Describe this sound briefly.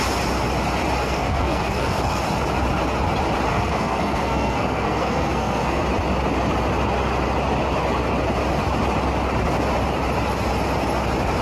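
Empty sugarcane bins of a cane train rolling past on narrow-gauge tramway track: a steady rumble and rattle of wheels and bins.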